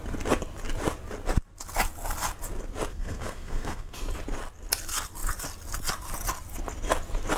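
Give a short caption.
Freezer frost being bitten and chewed close to the microphone: loud, dense crunching that goes on without a break.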